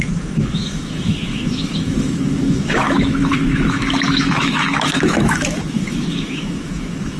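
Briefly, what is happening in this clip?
Double-bladed kayak paddle strokes in calm water: the blade dipping and pulling, with splashes and drips. There are a few sharper splashes or knocks.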